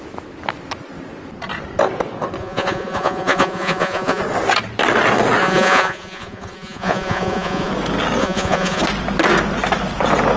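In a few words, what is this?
skateboard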